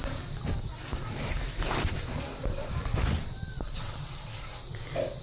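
Steady high-pitched chirring of crickets in the background, with a scattering of soft clicks and a few brief rustles over it.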